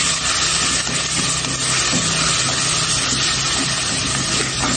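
Minced pork sizzling steadily as it is stir-fried with garlic in an aluminium pot and turned with chopsticks.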